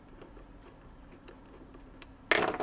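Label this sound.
metal clatter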